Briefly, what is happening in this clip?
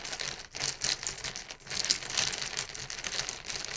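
Ice cubes in water stirred with a paper straw in a thin plastic takeout cup: a continuous rattle of many small clicks as the ice knocks against the straw and the cup wall.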